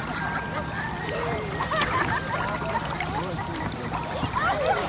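Indistinct, distant voices of people calling and shouting as they play in the water, in short scattered bursts over a steady background hum.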